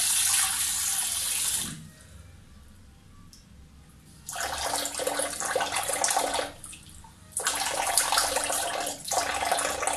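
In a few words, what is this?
sink tap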